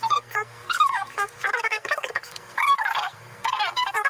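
Human voices sped up by time-lapse into fast, high-pitched chipmunk-like chatter, with quick rising and falling pitch.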